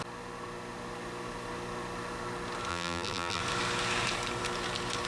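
Model diesel locomotive running along layout track: a steady motor hum, with light clicks of its wheels over rail joints and switch points starting about two and a half seconds in.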